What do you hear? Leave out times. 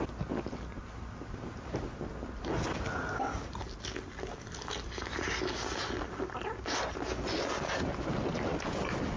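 Close-miked eating sounds: crunchy bites into crispy Korean fried chicken and chewing.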